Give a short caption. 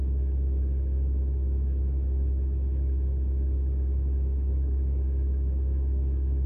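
Bosch dishwasher running early in its Pots and Pans 70°C programme.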